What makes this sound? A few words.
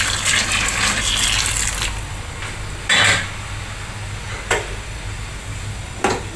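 water pouring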